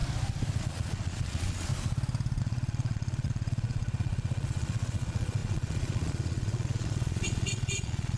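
Motorcycle engine running steadily under way, heard from on board in traffic, with three quick high beeps near the end.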